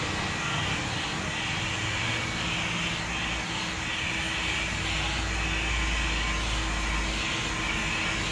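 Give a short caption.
Electric heat gun blowing steadily, heating window tint film so it shrinks to the curve of a car's glass.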